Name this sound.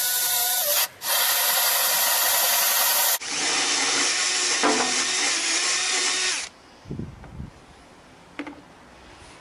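hole saw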